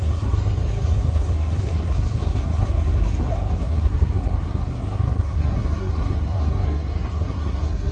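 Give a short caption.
Diesel locomotives of a CN freight train passing.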